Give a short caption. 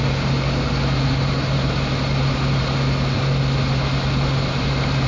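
Steady running noise inside a vehicle travelling along street-running streetcar tracks, with a constant low hum under an even rumble and a couple of faint ticks.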